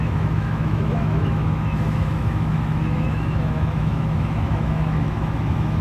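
Engines of pickup trucks and cars in a slow-moving procession, a steady low engine hum as they roll past.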